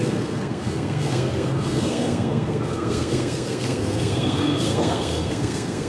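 A chalkboard being wiped clean: repeated scraping strokes against the board's surface, with one louder bump near the end.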